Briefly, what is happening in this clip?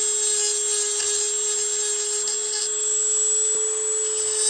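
Dremel 3000 rotary tool running at full speed with a tungsten carbide bit, grinding and smoothing the metal exhaust port of a two-stroke engine cylinder.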